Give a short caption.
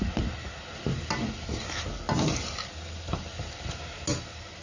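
Metal spoon stirring and scraping thick mashed fava beans (ful medames) in a stainless-steel pot, knocking irregularly against the pot, over a steady sizzle from the hot pan.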